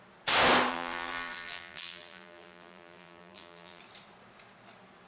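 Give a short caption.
Three shots from a scoped Lee-Enfield .303 rifle fitted with a muzzle brake tuner.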